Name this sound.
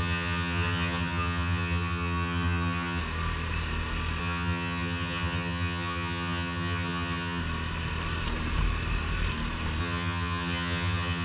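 ATV engine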